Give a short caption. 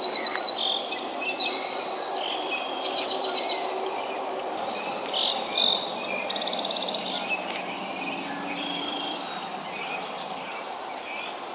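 Songbirds singing in a dawn chorus.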